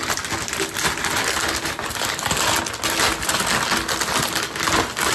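Plastic mailer bag rustling and crinkling as it is pulled and torn open by hand, a dense run of irregular scratchy rustles.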